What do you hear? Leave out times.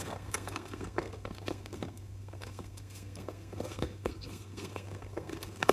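Sequins, glitter and small foam pieces being shaken out of a red faux-leather coin purse onto slime, making an irregular crinkling and rustling with many small ticks.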